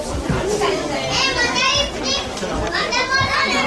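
Children's high voices chattering and calling out over the murmur of a crowd, in two excited bursts in the second half.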